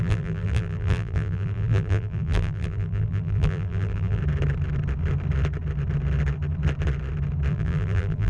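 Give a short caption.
Heavy, steady wind and road rumble on a camera mounted on a moving bike, with scattered sharp clicks and rattles from bumps in the road.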